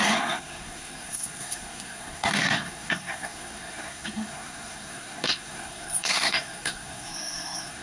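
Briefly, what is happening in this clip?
Steel screws and furniture fittings clinking and tapping on a wooden tabletop as a hand picks them up and sets them down one at a time, sorting them into groups. The clicks come irregularly, a few of them louder.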